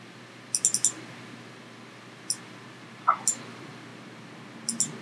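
Computer mouse buttons clicking: a quick pair of double-clicks about a second in, a few single clicks in the middle, and another double-click near the end.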